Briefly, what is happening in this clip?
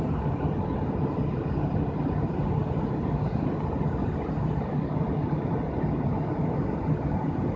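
Steady drone of an airliner in cruise heard from inside the cabin: engine noise and rushing air with a steady low hum.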